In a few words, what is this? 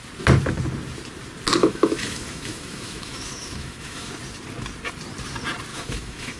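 power drill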